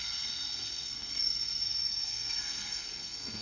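Steel wheels of a Colas Rail Class 70-hauled train squealing as it comes through the pointwork. The shrill squeal sets in a moment in, made of several steady high-pitched tones held together.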